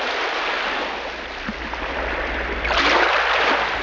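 Water rushing along a Columbia 8.7 sailboat's hull with wind noise on the microphone, swelling louder about three seconds in as a wave washes past.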